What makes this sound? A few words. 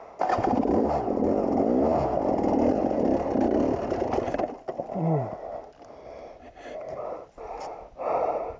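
dirt bike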